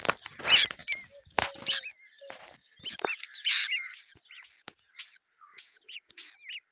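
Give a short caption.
Crow nestlings begging.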